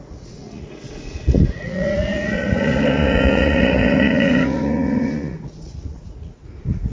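Dromedary camel calling: one long, low call with several tones, lasting about four seconds. A sharp thump comes just before it, about one and a half seconds in.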